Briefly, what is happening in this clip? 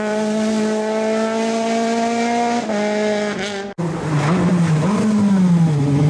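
Rally car engines driven hard on a tarmac stage, four separate passes joined by sudden cuts. Each car revs up through the gears, its pitch dropping on lifts and downshifts into the bends and rising again as it accelerates away.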